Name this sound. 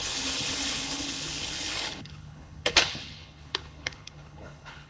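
air hiss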